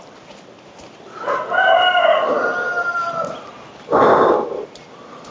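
A rooster crows once, a long call of about two seconds that sags slightly in pitch at the end. About three and a half seconds in comes a short, louder burst of noise.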